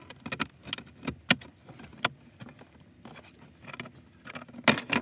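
A plastic trim tool prying at the Ford F-150's dashboard speaker cover. The tight plastic retaining clips give a scatter of sharp clicks and scrapes, with a close pair of loud snaps near the end.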